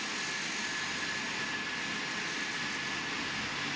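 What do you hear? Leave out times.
Golden Boat T12 touchless car wash machine running through its cycle: a steady rushing hiss with a thin, steady high whine over it.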